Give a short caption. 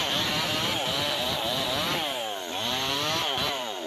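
Two-stroke chainsaw with a 22-inch bar cutting a sengon laut (albizia) log in several short bursts, its engine revving up and falling back again and again between cuts.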